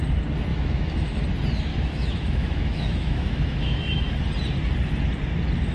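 Steady low rumble, with a few short bird chirps over it.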